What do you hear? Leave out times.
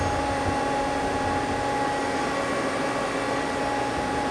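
Mazak CNC lathe running at rest.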